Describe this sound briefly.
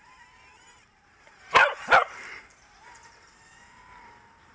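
Small dog barking at a toy quadcopter in short bursts.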